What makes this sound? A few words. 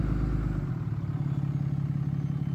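vehicle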